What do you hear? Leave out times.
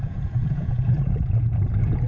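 Scuba diver breathing through a regulator underwater.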